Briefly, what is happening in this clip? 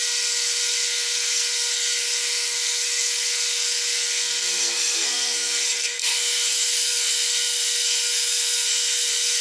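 Metal lathe running steadily with a constant whine and hiss as the front of a freshly cut external thread is relieved.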